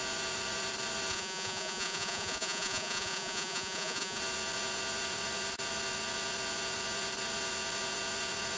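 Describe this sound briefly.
Loud, heavily distorted, effect-processed audio: a dense, steady buzzing drone of many held tones over hiss.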